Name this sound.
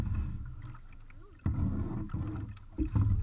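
kayak paddle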